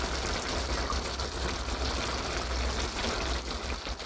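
Dubu duruchigi, tofu braised in a soy and chili sauce, simmering in a frying pan, the sauce sizzling and crackling steadily. It cuts off suddenly at the very end.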